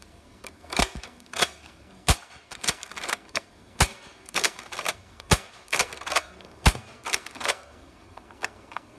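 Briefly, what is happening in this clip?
Nerf foam-dart blasters being primed and fired, first an Elite 2.0 Commander.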